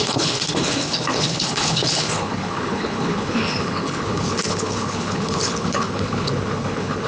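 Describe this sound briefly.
Curry leaves, mustard seeds and urad dal crackling and sizzling in hot oil for a South Indian tempering, with many sharp pops.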